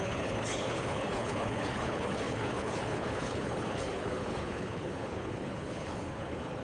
Bus Tunnel - Bus Tunnel #1
Running underneath downtown Seattle is a commuter bus tunnel, allowing Metro to bypass downtown traffic. The 1.3 mile $455 million tunnel is finished entirely in expensive Italian marble, thanks to a cozy arrangement between the contractors and city managers. It presents a reverberant sound portrait of mass transit at work.
Major elements:
* Electric busses coming and going (some switching to diesel on the way out)
* Commuters transferring on and off and between busses
* Elevator (with bell) to street level
* Loose manhole cover that everybody seems to step on